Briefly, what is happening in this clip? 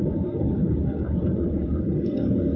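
Steady low rumble of a car driving along, heard from inside the cabin.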